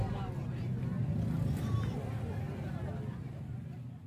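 Voices of a street crowd over the steady low running of motor scooters and motorcycles.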